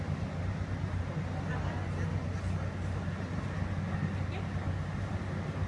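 DART light rail car heard from inside the passenger cabin while running: a steady low hum and rumble.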